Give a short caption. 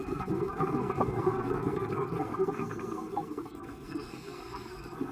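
Underwater audio of scuba regulators.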